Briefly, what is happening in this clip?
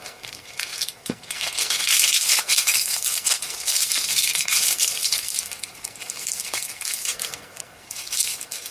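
Dry leaf litter being crumpled and crushed between the fingers.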